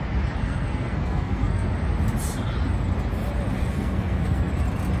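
Steady low outdoor rumble of background noise, with faint distant voices.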